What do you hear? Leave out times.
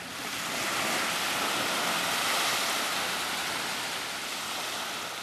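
Small sea waves breaking and washing up a fine pebble beach.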